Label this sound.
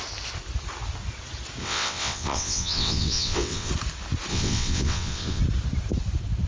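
bird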